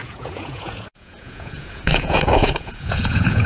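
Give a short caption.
Scuba diver breathing underwater through a regulator.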